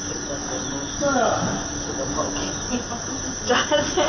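A steady, high-pitched insect chorus, like crickets, with a short falling sound about one and a half seconds in. Voices come in just before the end.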